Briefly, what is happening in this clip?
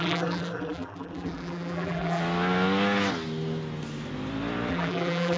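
Ducati Panigale V4's 90-degree V4 engine revving hard through the corners, its pitch climbing under acceleration and dropping back with each shift or pass, several times over.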